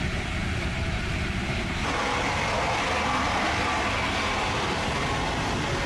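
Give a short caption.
Steady running noise of a moving passenger train heard from inside the coach: a continuous rumble of wheels on rail.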